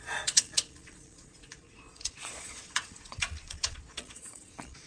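Scattered light clicks and taps at an irregular pace, with a faint low rumble a little past halfway.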